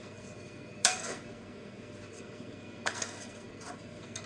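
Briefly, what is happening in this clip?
Spatula scraping the bottom of a metal roasting tin in repeated quick strokes, loosening the browned roasting bits.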